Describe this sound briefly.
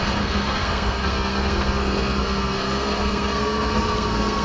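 Snowmobile engine running under way, its pitch rising and falling as the throttle changes, over a steady low rumble, with a few small knocks from the ride.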